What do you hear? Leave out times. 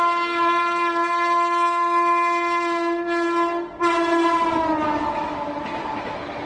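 Diesel train running.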